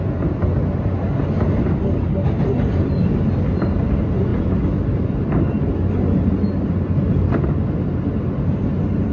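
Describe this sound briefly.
R160A-2 subway train running along the track: a steady rumble of wheels on rail with scattered clicks from rail joints.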